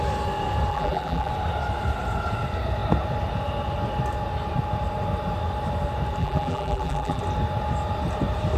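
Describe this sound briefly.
E235-1000 series electric train running along the line, heard from inside at the front of the train.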